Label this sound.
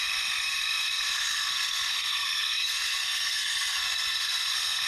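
chainsaw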